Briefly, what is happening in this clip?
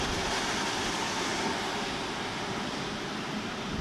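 Madrid Metro Serie 9000 electric train pulling out and running past.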